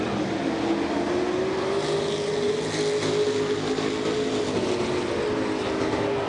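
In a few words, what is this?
race truck engines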